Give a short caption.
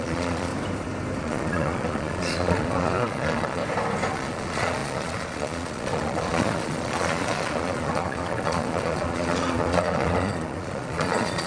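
Hydraulic excavator demolishing a brick building: its diesel engine runs steadily under a continuous clatter and crash of breaking masonry and falling debris.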